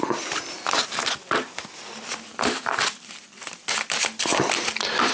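Tarot cards being shuffled and cut by hand: a run of irregular snaps and rustles as the cards are handled.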